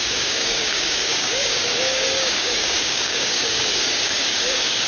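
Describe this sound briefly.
Steady outdoor hiss of a rural garden.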